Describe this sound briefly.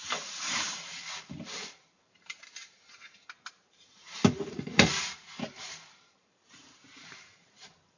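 Nylon sleeping bag and down jacket rustling steadily as a person climbs into the bag and settles down.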